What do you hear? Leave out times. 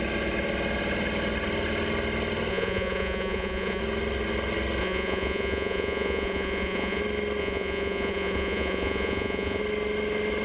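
Motorcycle engine of a sidecar outfit running steadily at road speed, its pitch drifting gently up and down as the throttle eases and opens, over a low rumble of wind and road.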